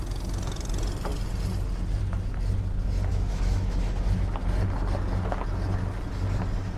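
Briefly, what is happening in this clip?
Steady low engine rumble, with a few faint knocks.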